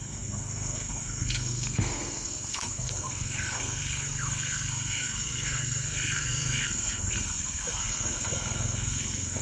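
Steady, high-pitched insect drone, with a few sharp clicks and knocks about one and a half to two and a half seconds in.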